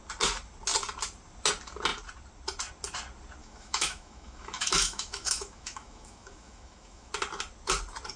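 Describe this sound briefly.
Scattered small metallic clicks and clinks of the terminal nuts on LiFePO4 cells being broken loose with a hand tool and unscrewed, with a few sharper knocks among them.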